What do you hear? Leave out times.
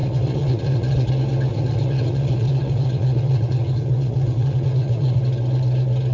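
Ford 302 (5.0 L) V8 with a Comp Cams XE264HR cam, swapped into a 1999 V6 Mustang, idling steadily through Ford Racing shorty headers, an off-road H-pipe and a Flowmaster cat-back exhaust, heard at the tailpipes.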